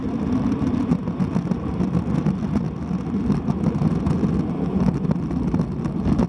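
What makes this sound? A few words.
wind noise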